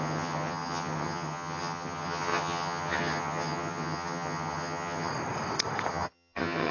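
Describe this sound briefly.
A steady, high-pitched chirring of insects, a cricket chorus, with a few faint ticks.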